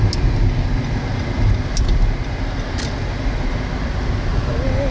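Car cabin road and engine noise while driving: a steady low rumble with a few faint ticks.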